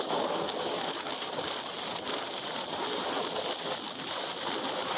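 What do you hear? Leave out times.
Yamaha jet ski engine running at cruising speed, about 29 mph, over the rush of water along the hull and wind.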